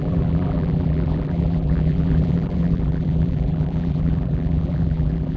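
Steady low rumble of motorbike traffic and running engines on a city street.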